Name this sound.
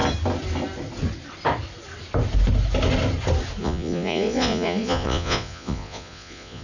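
dishes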